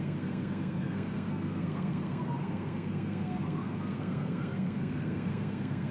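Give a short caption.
Fire truck driving on an emergency run, heard from inside the cab: a loud, steady engine and road rumble.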